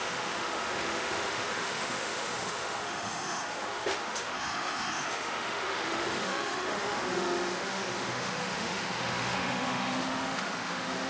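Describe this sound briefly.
Road traffic on a wet street: a steady hiss of tyres and running car engines.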